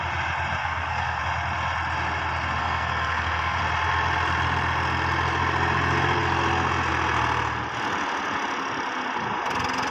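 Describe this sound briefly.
Diesel farm tractor engines running steadily under load as the tractors level sand with rear blades.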